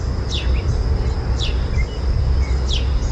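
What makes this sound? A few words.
bird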